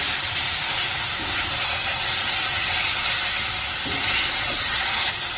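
Lamb chops in a thick yogurt marinade sizzling steadily in a hot wok on high heat as they are stirred with a wooden spoon, with most of the marinade's moisture cooked off. The sizzle eases slightly near the end.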